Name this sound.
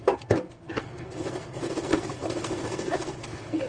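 kitchen machinery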